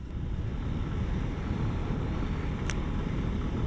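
Steady wind buffeting on the microphone of a motorcycle travelling at road speed, mixed with the bike's running and road noise.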